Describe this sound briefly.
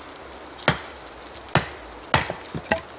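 Axe splitting a log round on a stump chopping block.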